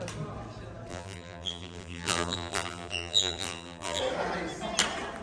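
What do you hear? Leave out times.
Badminton rally.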